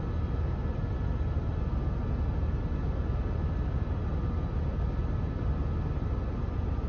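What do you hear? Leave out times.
Cabin noise of an Airbus EC130 single-turboshaft helicopter in cruise flight: a steady, loud low rotor rumble under an even rushing noise, with a thin steady whine on top.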